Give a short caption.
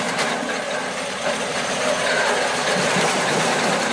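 Tractor-mounted wood chipper running steadily while branches are fed in and chipped, with an occasional sharp crack.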